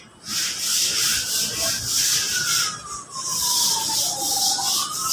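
Rubbing and rustling noise right on the phone's microphone as the handheld phone is moved about, starting about half a second in. Under it a faint thin whistle-like tone slowly falls, then jumps up and rises again.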